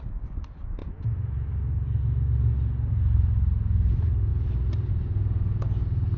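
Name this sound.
car engine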